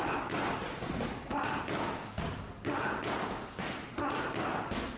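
Boxing gloves striking focus mitts during pad work: a series of sharp smacks, about one a second.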